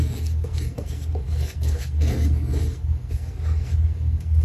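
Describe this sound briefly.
Simpson's Trafalgar T2 shaving brush working lather on the face: faint, quick scrubbing strokes over a low steady hum.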